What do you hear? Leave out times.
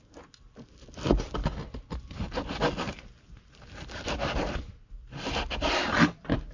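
A large kitchen knife chopping and cutting bone-in pork on a wooden cutting board: irregular knocks of the blade against the board in clusters, with some scraping.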